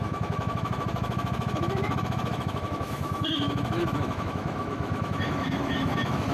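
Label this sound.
motorcycle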